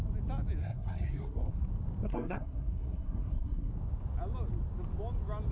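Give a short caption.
Wind buffeting the microphone: a loud, steady low rumble. Short bits of men's voices break through now and then.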